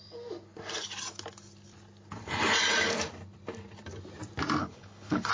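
Metal marquee letters being slid and shuffled on a countertop: irregular scraping and rubbing with light clinks, the longest and loudest scrape about two and a half seconds in.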